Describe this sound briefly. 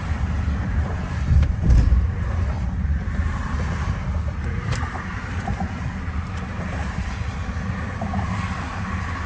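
Inside a car cruising on a highway.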